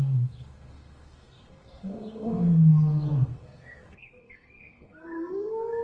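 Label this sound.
lion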